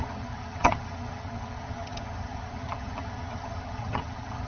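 Scattered clicks of a computer mouse and keyboard as code is copied and pasted, the sharpest about a second in, over a steady electrical hum.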